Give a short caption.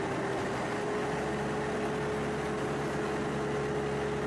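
Self-propelled four-row corn harvester running at work: a loud, steady drone of engine and machinery with a whine that steps up and down in pitch a few times.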